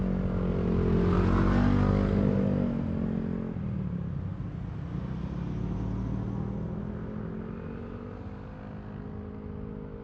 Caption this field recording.
Traffic sound, The train runs through, Next to the tracks, in the railroad crossing, Bird sound, Zoom H2n MS+XY +Spatial audio